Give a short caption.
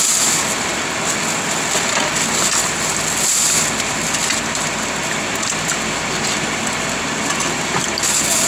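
Plastic carry-out bag and paper food wrappers rustling and crinkling as trash is gathered into the bag.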